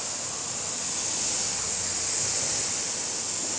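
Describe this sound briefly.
Pressure washer spraying water onto a foam-covered car, rinsing off the snow foam: a steady high hiss that swells and eases as the wand moves, with a faint steady hum underneath.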